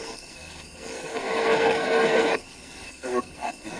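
AM radio loudspeaker tuned between medium-wave stations: faint static, with a steady whistle coming up about a second in and cutting off sharply partway through. Near the end come a few short bursts of weak signal as the dial steps toward 1620 kHz.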